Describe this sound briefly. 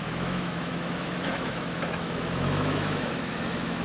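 JCB 3DX backhoe loader's diesel engine running as the machine drives and levels soil.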